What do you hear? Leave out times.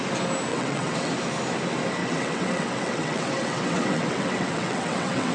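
Steady drone of heavy industrial shop machinery, with a low hum and a faint steady high tone, and a couple of small metallic ticks.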